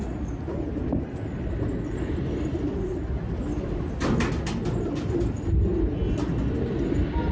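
Domestic pigeons cooing continuously in a low, wavering murmur. A short clatter comes about four and a half seconds in, and a low thump about a second later.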